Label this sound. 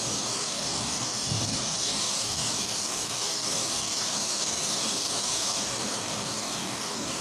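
firework fountain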